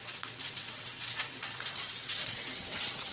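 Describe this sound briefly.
A puppy chewing and mouthing a raw Brussels sprout on the floor: irregular small crunches and wet clicks, close to the microphone.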